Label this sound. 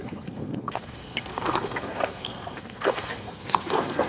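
kayak paddle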